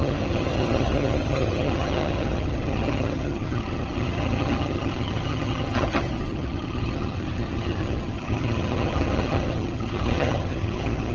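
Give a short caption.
JCB backhoe loader's diesel engine running under load as the machine pushes soil with its front bucket, the engine rising and falling in level, with a few sharp knocks.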